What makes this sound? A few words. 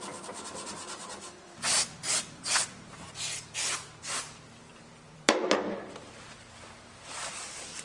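scrubbing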